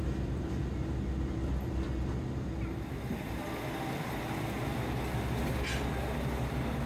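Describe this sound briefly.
On-board sound of a JR Shikoku limited express Uwakai diesel train, a steady low rumble with a constant hum.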